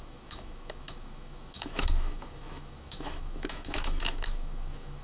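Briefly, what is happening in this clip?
Computer mouse buttons and keyboard keys being clicked at the desk while navigating the 3D software. The presses come singly.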